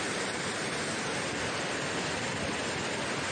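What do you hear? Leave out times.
Heavy rain falling steadily, a dense hiss with low rumbling swells now and then.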